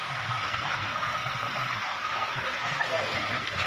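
Steady rush of water gushing from a pipe outlet into a concrete bathing tank, with people splashing in the water.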